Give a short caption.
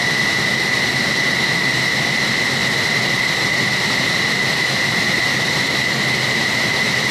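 F-15SG jet turbines running on the ground: a steady high whine over a rush of noise.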